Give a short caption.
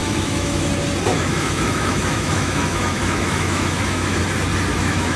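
Steady machinery drone with a strong low hum as an airliner's main landing gear is swung down in a hangar gear test.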